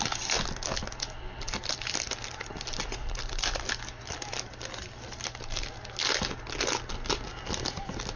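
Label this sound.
foil wrapper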